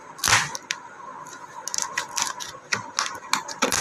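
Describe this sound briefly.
Stiff plastic tape-wire strips of a woven tray being bent, tucked and trimmed by hand with a razor blade, making irregular sharp clicks and crackles, several of them louder snaps.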